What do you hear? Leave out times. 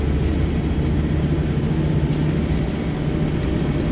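Inside a Scania OmniLink single-deck bus under way: a steady engine and drivetrain drone with road noise.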